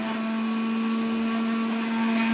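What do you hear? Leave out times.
Electric centrifugal juicer's motor running with a steady hum.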